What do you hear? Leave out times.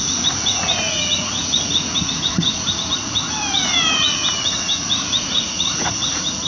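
Nighttime insect chorus.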